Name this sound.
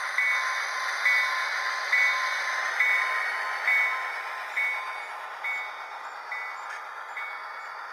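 model train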